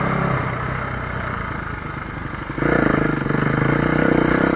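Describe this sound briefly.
Motocross dirt bike engine revving up and falling back again and again as the throttle opens and closes.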